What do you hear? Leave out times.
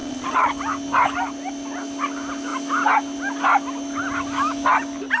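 Electric pressure washer's motor and pump running in four spells. Each spell starts with a rising hum and ends with a falling one. Dogs bark and yap over it throughout.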